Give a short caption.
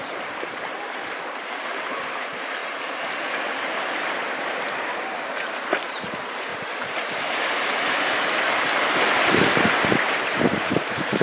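Small waves breaking and washing up a sandy beach.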